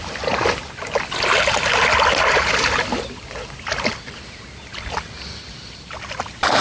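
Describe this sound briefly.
Golden retriever wading and swimming through lake water, splashing and sloshing.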